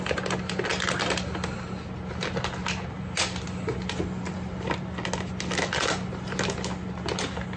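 Plastic dog-treat bag crinkling and crackling in irregular bursts as it is handled, opened and a treat is pulled out.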